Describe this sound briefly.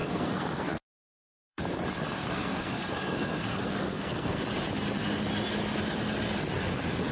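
Steady noise of riding along a street as a passenger: a vehicle running, with wind and road rumble on a phone microphone.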